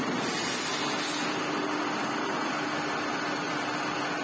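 Steady running hum of a CNC lathe in the machine shop, with one constant tone under the noise and a brief high hiss about half a second in.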